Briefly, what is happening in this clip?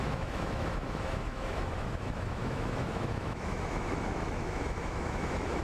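Steady rush of wind over the onboard camera's microphone on an RC flying wing in flight, with a faint steady whine of its motor and propeller underneath.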